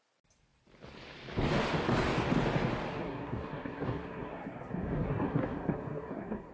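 Loud rumbling roar with dense crackling that builds about half a second in and cuts off abruptly near the end: a house collapsing into a flood-swollen river.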